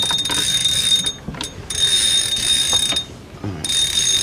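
Fishing reel's drag buzzing as line is pulled off it by hand, in three pulls with short pauses between.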